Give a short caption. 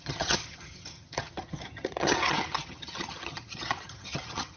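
A cardboard Panini Select Mega Box of football cards being torn open by hand.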